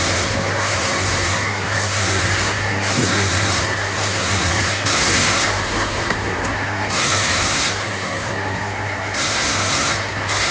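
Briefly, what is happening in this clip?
Automatic cartoning machine running.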